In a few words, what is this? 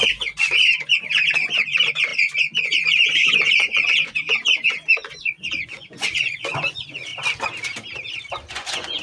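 chicks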